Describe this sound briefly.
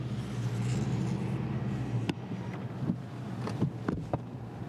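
Pickup truck driving on a snowy road, heard from inside the cab: a steady low engine and road drone.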